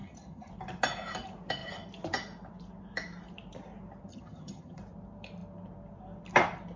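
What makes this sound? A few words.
cutlery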